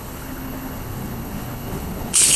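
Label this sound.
paper rustling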